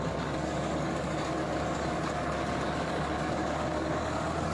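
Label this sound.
tractor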